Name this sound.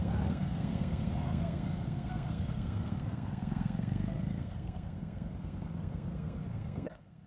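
motorcycle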